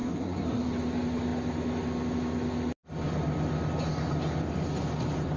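Heavy diesel engine of a hydraulic static pile driver running at a steady speed. About halfway through, the sound drops out for an instant, and the engine drone picks up again at a lower, steady pitch.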